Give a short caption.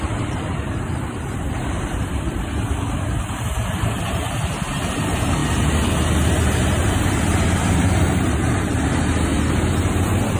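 City street traffic, with heavy diesel trucks running low and steady as they idle and pull through intersections among passing cars, tyres hissing on wet pavement. The engine pitch changes abruptly a few times as one short clip cuts to the next.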